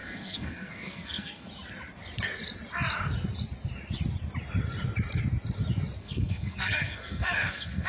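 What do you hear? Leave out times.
Small birds chirping and singing on and off over a low rumble.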